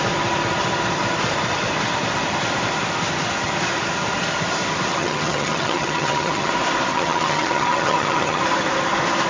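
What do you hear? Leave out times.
Van Dam 520 round cup printing machine running.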